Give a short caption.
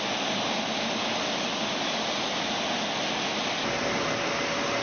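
Rotary bottle filling and capping machine running: a steady, loud hissing whoosh of machinery.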